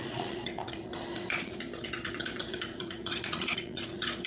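Kitchenware being handled: irregular light clicks and clinks over a steady faint hum.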